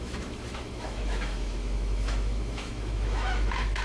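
Kitchen handling noises: scattered light clicks, then a short clatter of knocks near the end as a clear plastic container is set down on the countertop, over a low steady hum.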